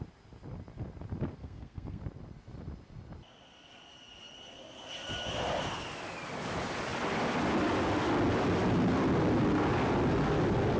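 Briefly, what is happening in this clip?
Carrier jet fighters running their engines up to full power on the catapult.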